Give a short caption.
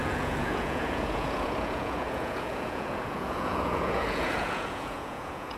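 Road traffic noise from nearby cars.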